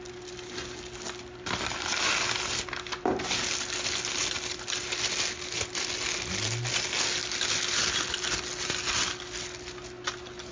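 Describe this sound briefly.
Plastic packaging crinkling and rustling as a compact tripod is worked out of its bag, with a few sharp knocks along the way.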